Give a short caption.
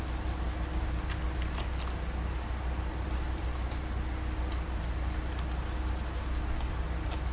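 Pen stylus scratching and tapping lightly on a graphics tablet in short, scattered strokes, over a steady low hum.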